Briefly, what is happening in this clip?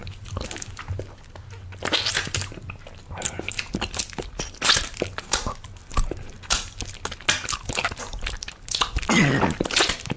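Close-miked wet mouth sounds of licking and sucking an apple-flavoured lollipop: irregular smacks, clicks and slurps.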